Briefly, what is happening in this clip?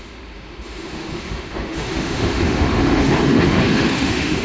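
WAG-9H electric freight locomotive passing at speed.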